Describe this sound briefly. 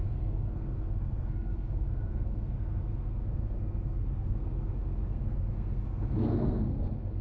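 In-cab sound of a Cat 390F excavator's C18 diesel engine running steadily.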